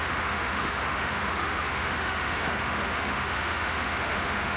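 Fire engines' diesel engines running steadily, a low drone under a constant hiss of spraying water.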